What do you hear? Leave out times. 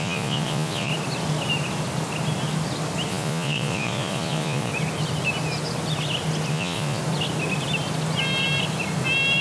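Wild turkeys gobbling.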